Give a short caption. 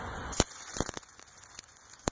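Scattered sharp cracks and pops from an oxidizer mixture reacting on a saucer.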